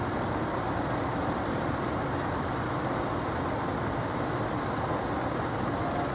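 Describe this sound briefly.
Steady low rumble of idling vehicle engines, with no distinct events.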